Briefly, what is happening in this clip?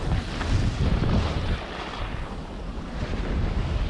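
Wind buffeting the microphone of a camera carried downhill on skis, with the hiss and scrape of skis sliding on packed snow.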